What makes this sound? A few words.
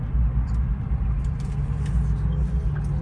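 chewing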